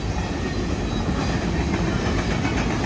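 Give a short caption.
Covered hopper cars of a freight grain train rolling past close by: a steady rumble with the clatter of wheels over the rail joints, swelling and easing as the cars go by.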